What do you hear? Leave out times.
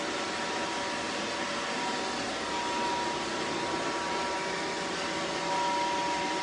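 iRobot Roomba robot vacuum running, a steady whir with a thin high whine.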